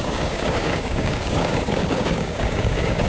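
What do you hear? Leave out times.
Snowfeet mini skis scraping and hissing steadily over hard-packed, icy snow, heard close up, with a low rumble underneath.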